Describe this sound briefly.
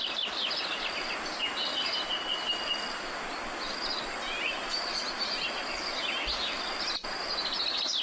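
An insect chirps steadily in an evenly repeated high pulse.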